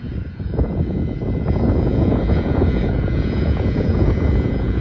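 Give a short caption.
Jet airliner's engines running as it moves along the runway: a deep rumble under a steady high whine.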